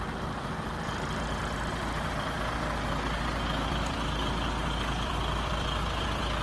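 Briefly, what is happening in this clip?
Heavy truck diesel engine idling steadily, the DAF XF105.510's 12.9-litre PACCAR MX straight-six.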